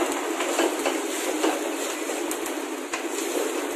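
Wooden spatula stirring and scraping rice in a metal frying pan over a gas flame, with light scattered clicks over a steady frying hiss.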